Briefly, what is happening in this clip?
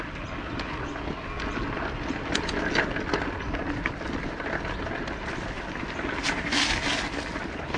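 Ride noise from an electric mountain bike in motion: a steady low rumble of tyres and wind on the microphone, with scattered clicks.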